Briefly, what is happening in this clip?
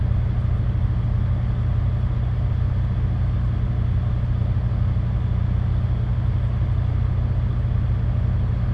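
Car engine idling steadily in stopped traffic, a low hum.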